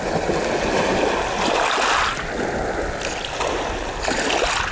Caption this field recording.
Sound of the sea, with waves lapping on the gravels, at pointe du Hourdel, a place where a lot of seals are sleeping.